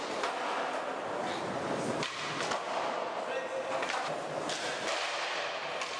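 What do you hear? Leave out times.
Skateboard wheels rolling over a hard tiled floor, broken several times by sharp clacks of the board popping and landing during flatground tricks.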